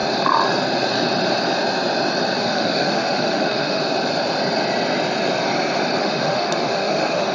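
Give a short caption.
Steady rushing hiss of a lit stove burner heating a pan of oil.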